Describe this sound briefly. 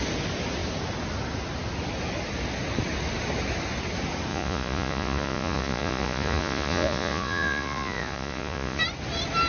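Mountain waterfall.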